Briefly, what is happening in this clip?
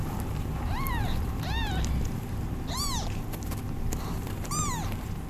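Newborn kittens mewing: faint, thin, high-pitched cries, each a short rise and fall, about nine of them spread through, some in quick pairs.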